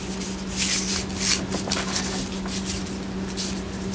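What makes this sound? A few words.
heat-shrink tubing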